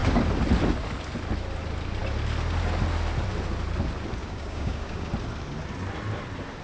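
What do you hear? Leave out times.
An off-road 4x4's engine running at low revs, crawling, under a dense steady rush of water noise like rain or splashing.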